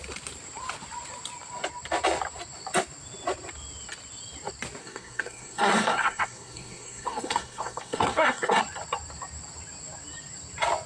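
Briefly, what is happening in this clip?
Long-pole harvesting sickle (egrek) hacking and pulling at oil palm fronds high in a tall palm.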